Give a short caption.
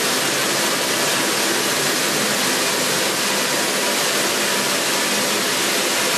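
Kärcher pressure washer running steadily, its water jet spraying a silkscreen mesh to wash out the unexposed photo emulsion and develop the stencil.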